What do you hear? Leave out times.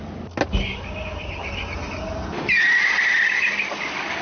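Rimac Nevera electric hypercar heard from inside its cabin: a steady low hum.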